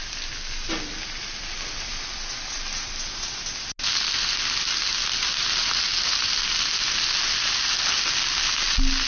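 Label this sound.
sizzling meat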